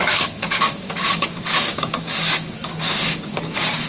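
Plastic rubbing and scraping in quick, irregular strokes as a hand twists and presses a small round plastic cap at the centre of a quartz wall clock's dial, over a steady low hum.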